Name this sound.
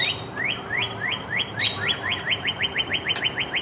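bird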